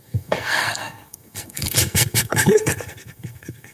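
Soft breathy laughter in short puffs of breath, with small clicks and bumps from handheld microphones being moved.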